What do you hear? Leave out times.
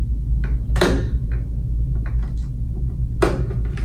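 Hand screwdriver driving small screws into a metal power-supply casing: scattered light clicks and metallic taps.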